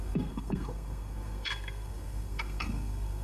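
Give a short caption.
Cutlery clinking against china plates and glasses at a dinner table: scattered light clicks and taps.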